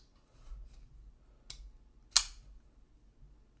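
Metal clicks from a titanium frame-lock folding knife being worked open and shut to test for blade play after a pivot adjustment: a sharp click at the start, a smaller one a little later, and the loudest about two and a half seconds in, with faint small ticks between.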